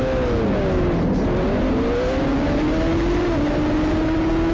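Onboard sound of a Suzuki GSX-R1000 superbike's inline-four engine at racing revs among other race bikes, loud, its pitch dropping briefly, then climbing again and holding.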